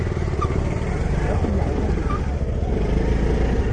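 Motorcycle engine running steadily on the move, with a dense low rumble.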